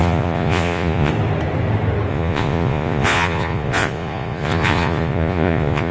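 Coin-operated candy vending machine being worked by hand: its metal crank turning with a series of ratcheting clicks, the strongest about three seconds in, as it dispenses candy into the chute.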